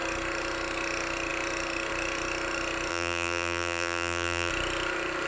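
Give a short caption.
Milling machine running a heavy Don Cossett fly cutter with a high-speed steel tool at about 1850 RPM, taking a facing cut across an aluminium block.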